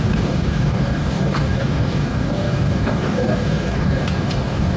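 Steady low rumble and hiss of an Airbus A380's passenger cabin while the airliner taxis, with a few faint light clicks scattered through it.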